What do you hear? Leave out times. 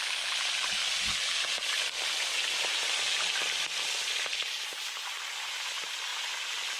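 Fish frying in hot oil in a steel plow-disc pan over a wood fire.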